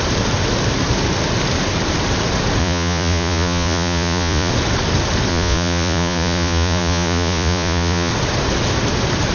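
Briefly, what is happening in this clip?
Steady rushing of flowing water, an even hiss with no breaks or changes.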